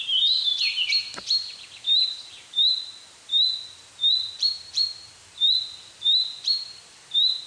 fringuello nel parco del roccolo (giugno 2003)
Parabiago Milan, Italy, 15 February 2011